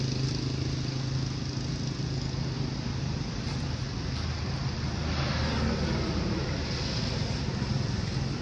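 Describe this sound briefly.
Motor vehicles passing on a nearby road.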